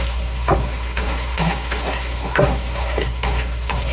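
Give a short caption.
Sliced bitter melon and garlic stir-frying in a nonstick wok: a steady sizzle with frequent irregular clicks and taps as wooden chopsticks toss the slices against the pan, over a low steady hum.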